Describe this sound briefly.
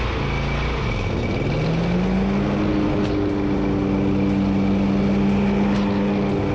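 Exmark Turf Tracer walk-behind mower's Kohler EFI engine running steadily.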